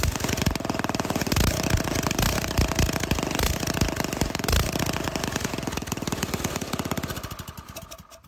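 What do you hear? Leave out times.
Single-cylinder small go-kart engine running with rapid, even firing. It has just been fitted with a larger carburettor jet and is running rich.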